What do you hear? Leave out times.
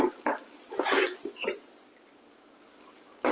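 Plastic bags and bubble wrap crinkling and rustling in short, scattered bursts as packed accessories are handled and pulled from a cardboard box.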